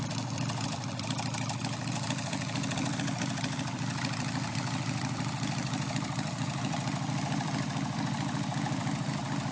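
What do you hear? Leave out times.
A 1994 Harley-Davidson Sportster's air-cooled Evolution V-twin idling steadily and running well.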